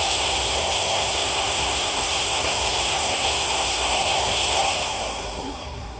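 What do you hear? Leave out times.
MECO ME-CR1 cordless vacuum running, sucking small hive beetles off a hive frame: a steady rushing hiss of air over a faint motor whine.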